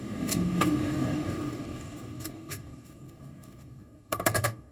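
A spoon stirring flour and grated coconut in a stainless-steel bowl: soft scraping with light clicks, fading after about three seconds, then a brief clatter about four and a half seconds in.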